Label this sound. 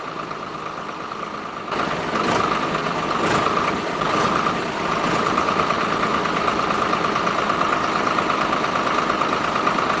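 DC motor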